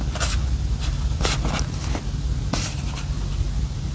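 Fingers shifting their grip on a cardboard product box, giving a few faint, short scrapes and rustles against the card over a low steady hum.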